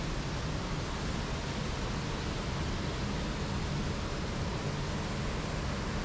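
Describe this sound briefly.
Waterfall in heavy spate after rain, a loud steady rush of falling water.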